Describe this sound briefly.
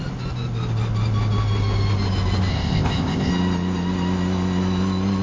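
Nissan GT-R GT3 race car's twin-turbo V6, heard from the cockpit, pulling hard through the gears. Its note climbs and drops sharply at four quick upshifts.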